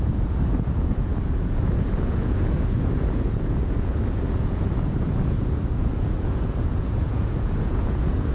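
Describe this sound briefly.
Steady wind buffeting the microphone over the wash of open-sea waves, a heavy, low noise that swells and eases slightly.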